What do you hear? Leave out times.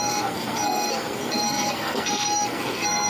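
Automatic swing door opener beeping while the coop door swings shut.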